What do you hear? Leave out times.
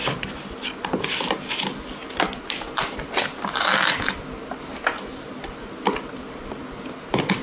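Sharp irregular clicks and scrapes of a metal utensil against a paper instant-noodle cup as the noodles are stirred.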